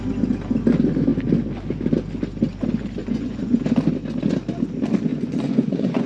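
Footsteps crunching on a gravel driveway as someone walks along it, giving a continuous uneven crackle.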